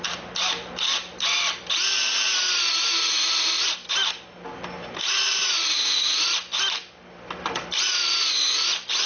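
Electric drill spinning a countersink bit into the cast-iron Willys L-head engine block, countersinking the hole and cutting into the edge of a freshly installed crack-stitching pin. A few quick trigger bursts are followed by three longer runs, with the motor's pitch dipping and recovering as the cutter bites.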